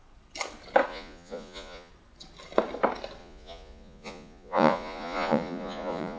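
Cards and a paper cut-out being handled on a tabletop: a handful of light taps and clicks spread through, with a short paper rustle about four and a half seconds in.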